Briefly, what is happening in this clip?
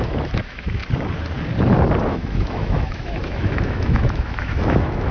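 Mountain bike descending a dirt and gravel trail, heard from a camera on the bike: a steady rumble of tyres and wind on the microphone, with frequent sharp knocks and rattles as the bike runs over rough ground.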